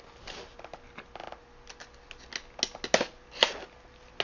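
Stiff clear plastic clamshell packaging being worked open with a small hand tool: a run of irregular clicks, snaps and crackles, a few of them louder in the second half.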